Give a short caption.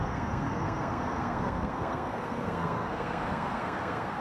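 Steady vehicle and traffic noise: engines and tyres on the road.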